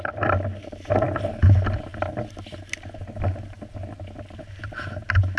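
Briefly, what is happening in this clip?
Paintball marker firing.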